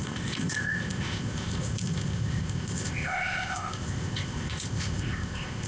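Small dry clicks and crackles of garlic cloves being peeled by hand, with a short animal call about three seconds in, over a low steady hum.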